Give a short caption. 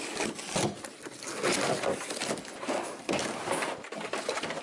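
Cardboard boxes and plastic wrapping being handled and rummaged through.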